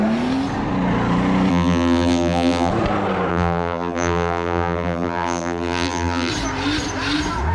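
A drift car's engine revving hard as the car slides sideways through a hairpin, its pitch swinging up and down again and again as the throttle is worked, with the tyres skidding.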